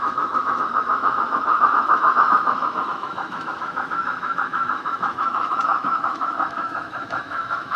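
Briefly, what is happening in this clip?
Hornby K1 model steam locomotive's DCC sound decoder playing the Wheeltappers steam sound file through a small speaker in the tender.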